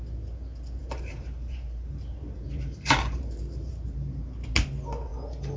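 Scissors snipping through thin cardboard: a few sharp snips, the loudest about three seconds in and another about four and a half seconds in, with fainter cuts between, over a low steady hum.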